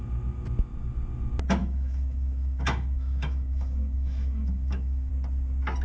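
Several short metallic clanks as the B&W turnover gooseneck hitch's quick-release handle and locking pin are worked by hand, over a steady low hum.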